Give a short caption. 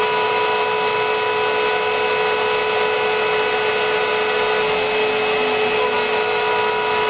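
Kress 1050 router spindle on a CNC router whining steadily at high speed over dust-extraction vacuum noise.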